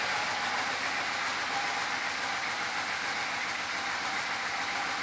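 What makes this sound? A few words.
motorcycle engine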